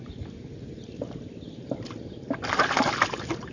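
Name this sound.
water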